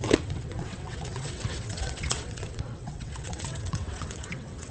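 A cardboard box being handled and a strip of plastic sachets pulled out of it: scattered taps, clicks and crinkling, with a sharp click about a third of a second in and another a little past two seconds.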